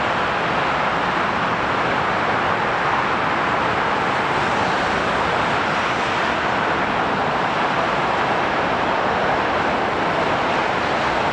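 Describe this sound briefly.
Jet engines of a Eurowings Airbus A320-family airliner running on the runway, heard as a steady, even rush of noise that holds the same level throughout.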